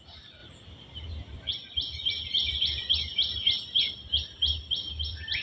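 A bird calling a fast run of short, high notes, each sweeping down in pitch, repeated about three or four times a second, starting a little under one and a half seconds in. A second, lower and steadier call joins near the end.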